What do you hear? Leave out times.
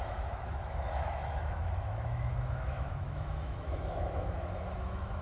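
Business jet's engines at takeoff power during the takeoff roll: a steady rumble with a low tone slowly rising in pitch.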